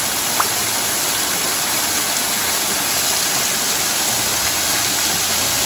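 Steady rush of a small waterfall splashing into a shallow, rocky stream. There is a single short high chirp about half a second in.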